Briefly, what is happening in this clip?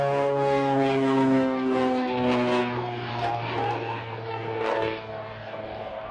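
Extra 330 aerobatic plane's six-cylinder piston engine and propeller running hard through aerobatic manoeuvres.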